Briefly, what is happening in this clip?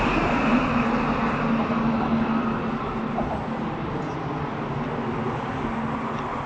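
A large vehicle passing by.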